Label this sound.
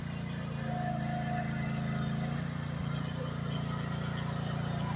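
excavator engine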